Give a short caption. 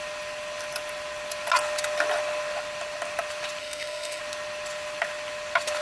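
Scattered light clicks and knocks of a guided knife sharpener being handled and set up.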